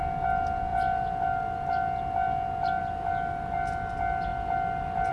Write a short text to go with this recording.
Traffic sound, The train runs through, Next to the tracks, Zoom H2n MS+XY +Spatial audio